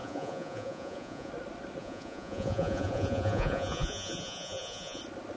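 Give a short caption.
Scuba diver breathing through a regulator underwater.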